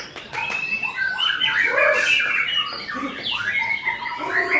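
White-rumped shama singing a fast, unbroken run of varied whistles, rising and falling sweeps and rasping notes.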